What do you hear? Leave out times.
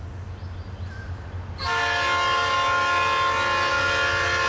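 Norfolk Southern diesel locomotive's air horn sounding for a grade crossing. There is one long chord blast.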